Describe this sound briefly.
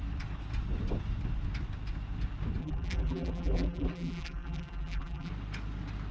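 Diesel tractor engine running steadily while pulling a small square hay baler.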